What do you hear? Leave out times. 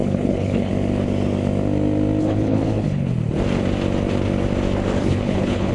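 Motorcycle engine running at road speed, its note slowly rising for much of the time.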